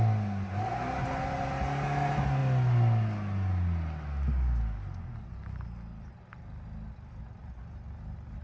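2021 Ford Bronco's engine revved through its exhaust: the pitch falls from one rev, climbs again about half a second in and falls away, then settles to a low steady idle about four and a half seconds in.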